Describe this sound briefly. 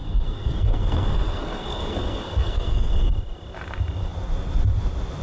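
Wind buffeting the microphone in loud, gusting rumbles, over a steady high-pitched buzz of insects in the grass.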